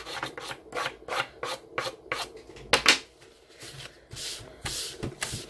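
A tissue rubbing dry soft pastel into paper to blend the colour, in quick back-and-forth strokes about four a second. After a short pause about three and a half seconds in, a few longer, slower strokes follow.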